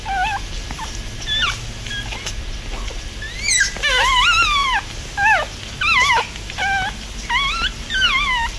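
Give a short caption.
Newborn Shiba Inu puppies squeaking and whimpering in short high calls, on and off.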